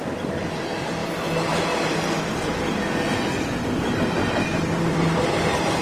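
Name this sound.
freight train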